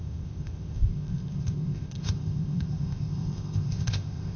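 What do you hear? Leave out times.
Wooden push-button puppet toy being worked by hand: as the base is pressed and released, the jointed wooden limbs and beads click and clatter together.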